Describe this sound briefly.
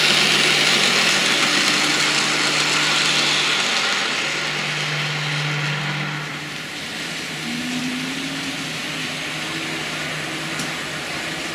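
TT-scale model trains running on the layout: a steady rushing of metal wheels on track with a low motor hum.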